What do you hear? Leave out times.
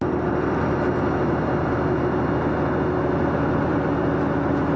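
Big truck's engine and road noise heard from inside the cab as it cruises on the highway: a steady, loud drone with one constant low hum.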